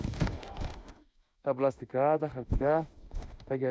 Antigonos, Greece - Talking to an old woman